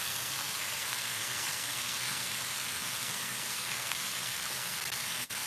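Chunks of beef chuck roast and short ribs searing in hot beef shortening in a large skillet: a steady, even sizzle. It drops out for an instant near the end.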